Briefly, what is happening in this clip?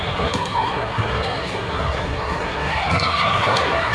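Indoor volleyball game in a large, echoing hall: indistinct voices of players and spectators, with short sneaker squeaks on the court and occasional sharp smacks of the ball being hit.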